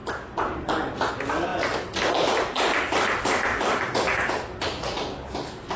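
A steady run of sharp taps or claps, about three to four a second, with voices over them that are loudest in the middle.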